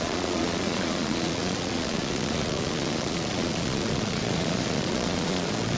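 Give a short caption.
Steady hiss of rain and water with the low drone of outboard boat engines running past at speed.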